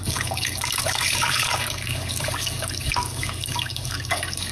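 Milk being added little by little to a hot ghee-and-flour roux in a saucepan and stirred in. Faint, wet, dripping liquid sounds mix with scattered light clicks of the spoon, busiest from about a half to one and a half seconds in.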